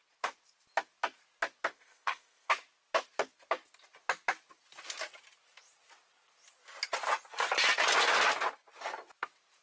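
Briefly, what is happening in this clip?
Sickle knife chopping green bamboo.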